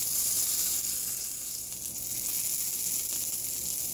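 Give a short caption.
Bacon-wrapped sandwich sizzling in a frying pan of bacon grease, held on its edge with tongs to brown the bacon.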